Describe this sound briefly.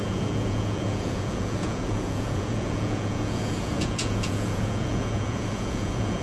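Biological safety cabinet's blower running steadily: a constant drone with a low hum and a faint high, steady whine.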